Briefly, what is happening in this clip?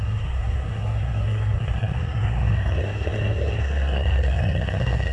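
A boat's engine and propeller heard underwater: a steady low hum that grows steadily louder as the boat comes closer.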